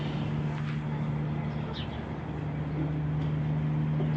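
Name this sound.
machine hum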